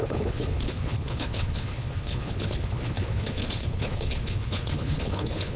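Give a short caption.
Fingers pressing and handling a paper-covered chipboard box: faint, scattered paper rustles and light taps over a low steady hum.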